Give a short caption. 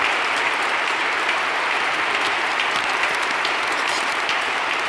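An audience applauding steadily, many hands clapping at once, for the award nominees standing to be recognized.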